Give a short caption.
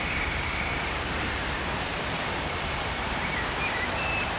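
Brushed electric motor of a Helion Dominus 10SC 1/10 RC truck whining as it drives, its pitch rising and falling with the throttle, over a steady low rumble.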